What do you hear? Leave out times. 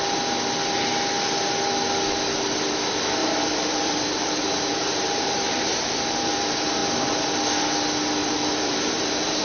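Steady running noise of a co-extrusion plastic sheet line: electric motors, gearboxes and fans whirring with an even hiss, several held hum tones and a thin high whine.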